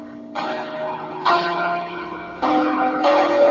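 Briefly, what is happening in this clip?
A set of five hand-rung church bells in B-flat, cast in 1859, ringing in full 'distesa' as they swing full circle on their wheels. The bells strike one after another in rounds of four or five strokes. The ringing dies away between rounds.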